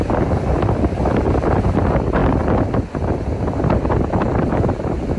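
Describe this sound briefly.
Wind buffeting the microphone: a loud, rough, continuous rumble with irregular gusts.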